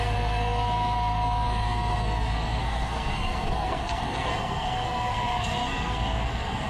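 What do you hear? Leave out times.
Diesel engines of a JCB tracked excavator and a tipper truck running steadily during loading: a low, continuous rumble with a faint whine that comes and goes.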